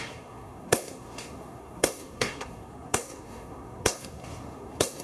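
Suppressed .22 LR Browning Buck Mark pistol with an SWR Spectre suppressor fired five times, about one shot a second, each a short, sharp, really quiet crack. Each shot is followed a fraction of a second later by a fainter click: the bullet hitting the target downrange.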